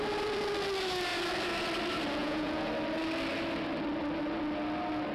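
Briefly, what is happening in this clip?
Formula Renault 3.5 single-seaters' 3.5-litre V6 racing engines running, several at once and loud.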